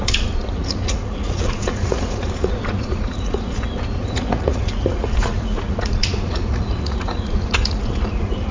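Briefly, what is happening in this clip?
Close-miked chewing and mouth sounds of a person eating fried fish and rice by hand, with scattered small clicks and crunches, over a steady low hum.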